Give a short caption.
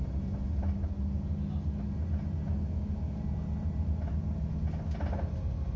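Interior sound of a Mercedes-Benz OC500LE bus under way, from inside the passenger cabin: its compressed-natural-gas engine and ZF six-speed automatic drivetrain give a steady low drone whose note changes a few times.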